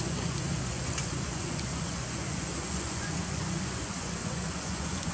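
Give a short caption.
Steady low background rumble, like distant traffic.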